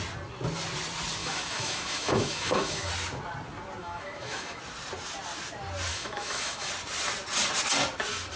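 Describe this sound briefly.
A cloth rubbing back and forth over the bare wooden inside of a drawer, working in paste wax, a continuous scrubbing.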